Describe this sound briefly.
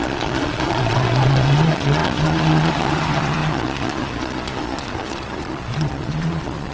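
Hard plastic wheels of a child's ride-on tricycle rolling over asphalt and pavement, a steady rattling rumble like rain on a surface.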